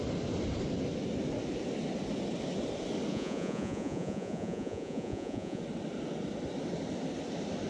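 Ocean surf washing and rushing through shallow water, steady throughout, with wind buffeting the microphone.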